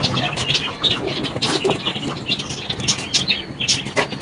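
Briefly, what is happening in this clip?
Scattered soft rustles and small clicks of a net and feathers being handled as a tangled peacock is freed by hand, with faint bird calls in the background.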